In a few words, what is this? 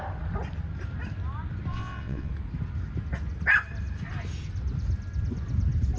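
dog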